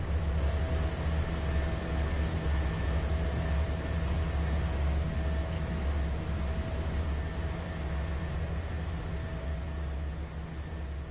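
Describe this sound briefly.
Airbus A320 flight-deck noise during takeoff.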